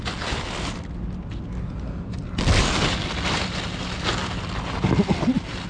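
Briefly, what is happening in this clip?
Wind buffeting the microphone in gusts.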